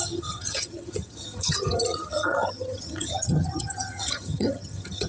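Irregular small clicks and crackles of fingers picking through banana leaves and grilled rice while eating by hand, with a dull thump about three and a half seconds in.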